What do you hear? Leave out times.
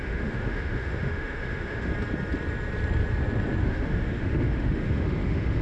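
Wind buffeting the microphone and tyre noise of a bicycle rolling along a paved road.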